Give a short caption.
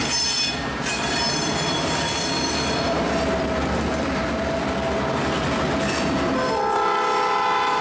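EMD GP38-2 diesel locomotives rumbling past at the head of a freight train, with high wheel squeal from the rails.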